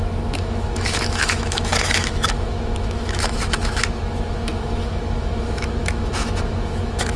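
Cardboard packaging rustling and crinkling as plastic trimmer comb attachments are pulled out of it, with light plastic clicks, in scattered clusters over a steady low hum.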